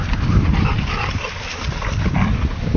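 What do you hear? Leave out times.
Dogs playing on grass.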